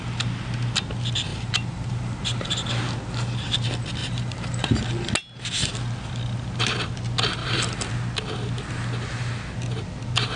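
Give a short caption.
Siamese kittens pawing and tugging at window blind cords: scattered light taps, rattles and scrapes over a steady low hum.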